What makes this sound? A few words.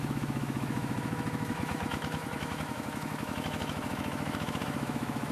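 motor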